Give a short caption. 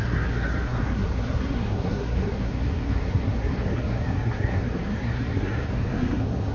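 Water being squeezed from a plastic squeeze bottle into a small plastic measuring cup.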